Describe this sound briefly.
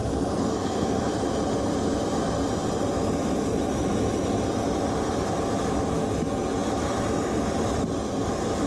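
Handheld gas torch burning with a steady hiss, heating a soldered copper pipe fitting to melt the solder and sweat the fitting off.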